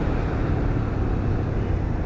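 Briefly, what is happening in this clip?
X-Pro Vader 125cc motorcycle's small single-cylinder engine running under way, with wind rushing on the microphone.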